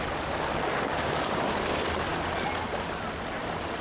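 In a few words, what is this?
waves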